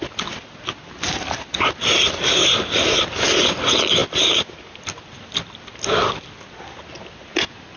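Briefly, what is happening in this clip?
A man chewing and crunching mouthfuls of food, irregular crisp bites and wet mouth clicks picked up close by a clip-on microphone.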